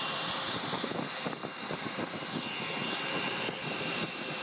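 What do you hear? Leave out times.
Airbus A320 jet engines running at idle with a steady high whine.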